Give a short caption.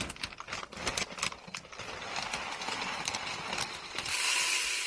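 Plastic feed sack rustling and crinkling among scattered clicks and knocks.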